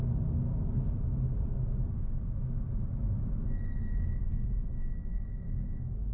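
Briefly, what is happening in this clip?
Inside the cabin of a Citroën DS4 at cruising speed: the 1.6 turbo petrol engine's steady drone mixed with low tyre and road rumble.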